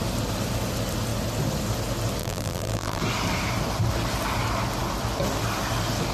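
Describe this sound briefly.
Pork sizzling in a hot wok as it is stir-fried, a steady hiss.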